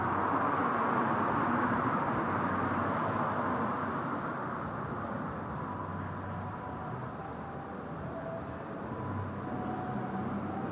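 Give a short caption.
City street traffic going by: a steady hum of engines and tyres.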